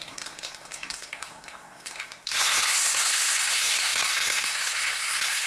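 A tempering of seeds and dal frying in a small pan of hot oil, crackling and popping. About two and a half seconds in, the sizzle jumps suddenly to a loud, dense hiss, and curry leaves and coriander fry in the oil.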